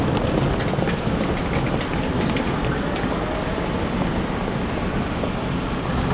Anshusajikicho, Yamashina Ward, Kyoto, Kyoto Prefecture, Japan - 201811241756 JR Yamashina Station Roundabout Train Crossing
Title: 201811241756 JR Yamashina Station Roundabout Train Crossing
Date: 201811241756
Recorder: Zoom F1
Microphone: Roland CS-10EM
Location: Yamashina, Kyoto, Japan
GPS: 34.992086, 135.817323
Content: trains crossing people conversation japanese traffic yamashina jr old man young woman binaural japan